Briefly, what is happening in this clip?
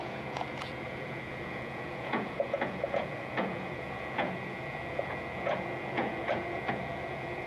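Clausing Colchester 8031 engine lathe running, its spindle and chuck turning with a steady hum and a high, even whine.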